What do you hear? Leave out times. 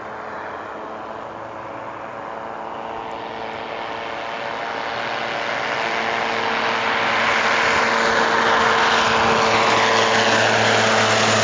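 Apollo Monsoon microlight trike's engine and propeller flying past low.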